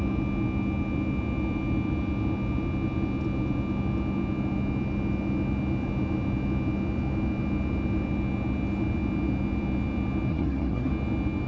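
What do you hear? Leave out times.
Boeing 737 MAX 8 cabin noise in flight, heard from inside the cabin at a window seat: the CFM LEAP-1B turbofan engines running steadily, an even low rumble with a steady hum and thin whining tones over it.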